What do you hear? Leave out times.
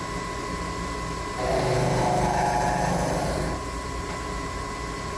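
Milling machine cutting an optic pocket into a Glock 34 pistol slide for an RMR sight: a steady machine whine.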